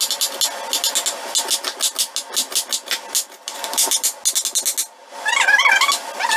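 Kitchen knife slicing a red onion: a quick run of sharp chops against a wooden board that stops about four and a half seconds in. About a second later comes a short wavering call, heard twice.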